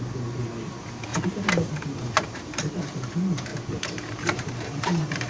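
Irregular sharp clicks and knocks of plastic and metal parts of an HP LaserJet P3015 printer being handled and pried at during disassembly, over a steady low hum.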